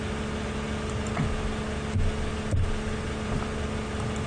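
A few keystrokes on a computer keyboard, the loudest two a little over two seconds in, over a steady low hum.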